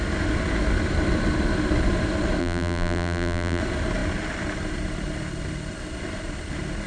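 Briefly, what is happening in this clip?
Motorcycle engine running at a steady cruise, with wind and road rumble, heard from a camera on the bike.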